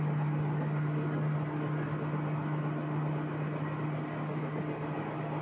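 Ueda Electric Railway Bessho Line electric train standing at the platform before departure, its on-board equipment giving a steady low hum with a fainter higher tone above it.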